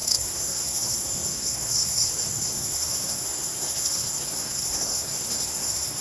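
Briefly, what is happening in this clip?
Night insect chorus of crickets: two steady, high continuous trills.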